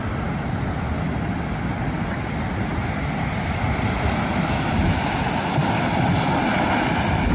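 Surf breaking and washing onto a sandy beach, with wind buffeting the microphone in low gusts. The wash grows a little louder in the second half.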